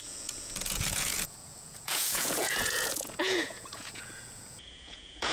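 A rubber-band-wrapped watermelon being stomped on with sneakers on asphalt, splitting and splattering its pulp. There are several separate sudden bursts of crunching and splashing noise.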